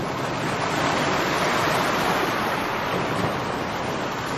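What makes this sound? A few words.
floodwater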